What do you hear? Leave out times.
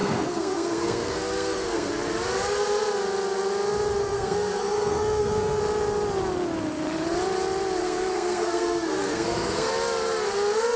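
Four brushless motors and propellers of a ZMR 250 FPV quadcopter, heard from its onboard camera: a steady buzzing whine whose pitch dips and rises as the throttle changes.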